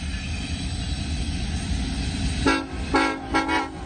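Norfolk Southern freight locomotive's air horn sounding four short, loud blasts in quick succession, starting about two-thirds of the way in, over the steady low rumble of the train.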